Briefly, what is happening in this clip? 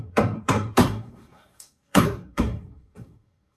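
Hammer blows on wood, in quick runs of several strikes with pauses between, as work goes on at the cabin's wooden door frame.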